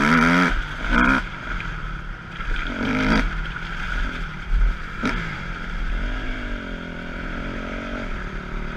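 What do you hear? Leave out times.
Motocross bike engine heard on board, revving hard and dropping off again and again as the rider works the throttle over the dirt track.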